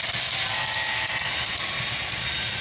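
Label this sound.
model train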